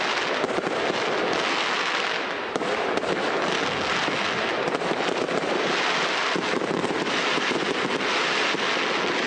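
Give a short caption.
Aerial fireworks in a dense barrage: many shells going off in rapid, overlapping bangs and crackles that merge into a continuous loud din.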